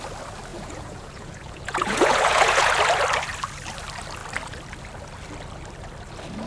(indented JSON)
{
  "title": "Degerhamnsvägen, Degerhamn, Sverige - Small waves stoney beach",
  "date": "2020-09-10 14:18:00",
  "description": "Small waves stoney beach. Recorded with zoom H6 and Rode ntg 3. Øivind Weingaarde.",
  "latitude": "56.36",
  "longitude": "16.41",
  "timezone": "Europe/Stockholm"
}